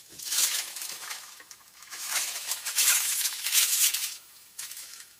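Paper sheets rustling and crinkling as a tracing sheet and graphite transfer paper are lifted and handled on a small canvas. There are two stretches of rustling, one about half a second in and a longer one from about two and a half to nearly four and a half seconds in, then a brief rustle near the end.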